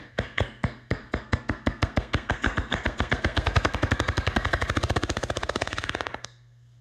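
A rapid series of sharp beats over a steady low hum, speeding up from about four to about ten a second, then stopping about six seconds in; the hum runs on faintly and cuts off near the end.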